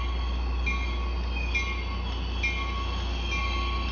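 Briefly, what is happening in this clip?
Caltrain train at the platform: a steady low rumble.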